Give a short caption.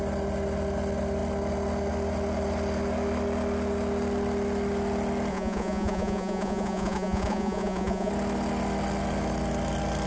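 Walker C19 zero-turn riding mower's engine running steadily. It grows louder as the mower drives up close.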